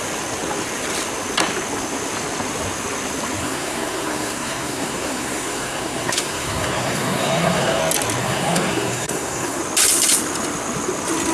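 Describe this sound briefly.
Scattered sharp knocks and clatters of bamboo poles being handled and laid on a woven bamboo shelter roof.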